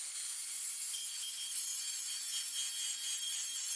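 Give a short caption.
Electric angle grinder running steadily with an abrasive disc grinding rust off a steel cleaver blade: a loud hissing grind over a steady motor hum.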